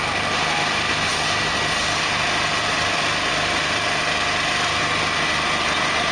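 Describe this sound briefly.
Heavy truck tractor unit's diesel engine idling steadily.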